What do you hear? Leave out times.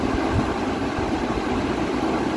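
A steady mechanical hum.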